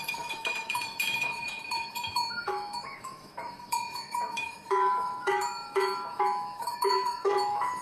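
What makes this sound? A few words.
flowerpot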